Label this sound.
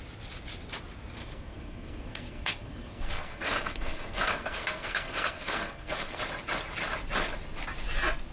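chime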